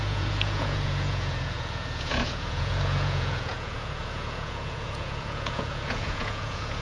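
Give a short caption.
Jeep Cherokee XJ engine running at low revs while crawling up a rutted dirt trail.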